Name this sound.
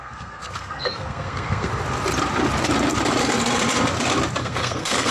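impact wrench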